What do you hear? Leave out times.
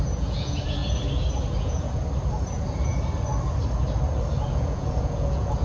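Insects trilling steadily at a high pitch over a low rumble, with scattered clicks and a few short bird chirps.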